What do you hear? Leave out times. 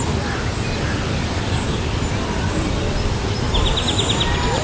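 Outdoor ambience of many birds calling and chirping over a steady low hiss.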